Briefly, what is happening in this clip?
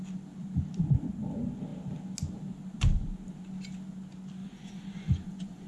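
Handling noise from fingers working on a cassette deck's opened tape mechanism: small clicks and taps.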